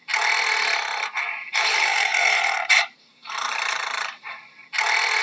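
Gorilla breathing heavily: long, noisy breaths, one about every second and a half, with short pauses between.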